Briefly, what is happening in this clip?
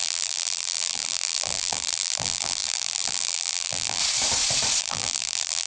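Chunks of beef searing in hot olive oil in frying pans: a steady sizzle, with scattered light knocks and clinks as the pieces are turned over with tongs.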